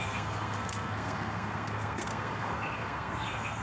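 A bird calling with short swooping whistles, once at the start and again near the end, over a steady outdoor hiss and low hum. Two sharp clicks come about one and two seconds in.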